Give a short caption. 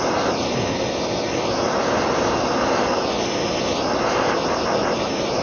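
Handheld gas torch burning with a steady hiss, its flame played over a piece of rotten wood to char the surface.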